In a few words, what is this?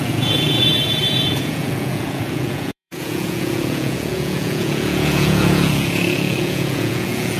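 traffic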